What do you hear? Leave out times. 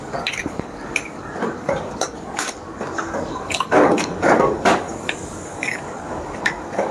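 Eggs being cracked and broken into a clay pot: a scattered series of sharp taps and cracks of eggshell, with the eggs dropping into the pot.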